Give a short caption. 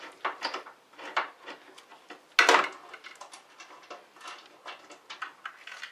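A screwdriver working the screws out of a motorcycle's chrome rear-fender trim: a long, irregular run of small metallic clicks and clinks, with a few louder knocks.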